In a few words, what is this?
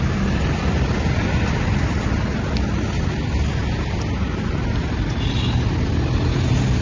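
ambient noise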